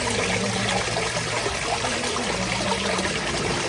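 Water splashing steadily down a small waterfall of stacked stones into a pond.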